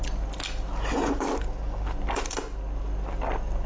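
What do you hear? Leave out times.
Close-miked eating of thick spicy stir-fried rice noodles: wet slurping and chewing with a few louder slurps.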